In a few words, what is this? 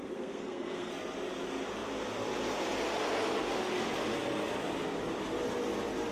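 race cars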